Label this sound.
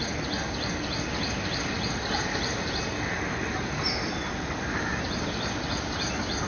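ambience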